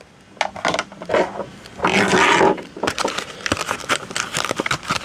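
Clear plastic packaging crinkling and clicking as it is opened and handled to take a phone case out, with a longer, louder rustle of the plastic about one and a half seconds in.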